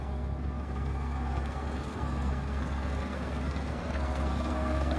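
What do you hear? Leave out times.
Takeuchi TL150 compact track loader's diesel engine running steadily as the machine works the ground with its bucket.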